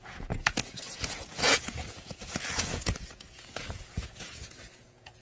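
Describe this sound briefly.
Plastic foam packing wrap being handled and pulled off by hand, rustling and crinkling in irregular bursts.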